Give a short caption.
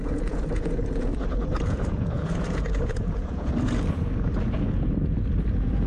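Qiewa Qpower electric scooter's motor whining at a steady pitch over the rumble of its tyres on a dirt road, with wind on the mounted camera's microphone.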